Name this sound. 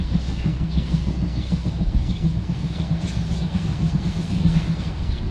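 steam locomotive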